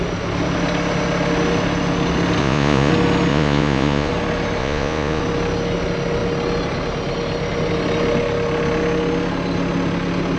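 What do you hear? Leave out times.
Farm vehicle's engine running steadily at an even speed, with a high whine that drifts slowly up and down in pitch and a couple of faint clicks.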